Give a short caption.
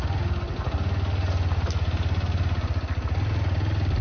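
Motor scooter engine running with a steady low drone, its firing heard as a fine even pulsing.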